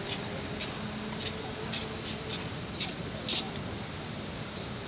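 Steady high-pitched insect buzzing, with a few short clicks scattered through the first few seconds.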